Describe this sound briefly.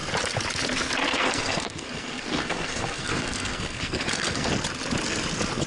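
Mountain bike ridden along a dirt forest trail: tyres on dirt and the bike clattering over bumps, with wind on the microphone.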